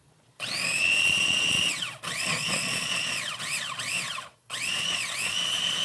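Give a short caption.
Small press-top electric food processor running in several pulses, its motor whine rising as each pulse starts and falling as it stops.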